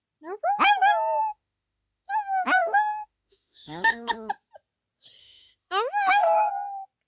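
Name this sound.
dog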